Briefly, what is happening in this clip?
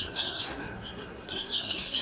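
Many baby chicks peeping constantly in a crate, a dense chorus of rapid high cheeps.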